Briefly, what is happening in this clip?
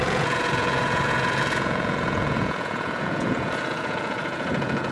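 Single-cylinder diesel engines of Kubota two-wheel walk-behind tractors running steadily under load with a knocking chug, hauling loaded rice trailers through deep mud.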